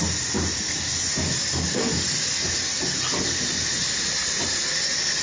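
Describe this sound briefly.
Pressure cooker on a gas stove hissing steadily as steam escapes from its valve.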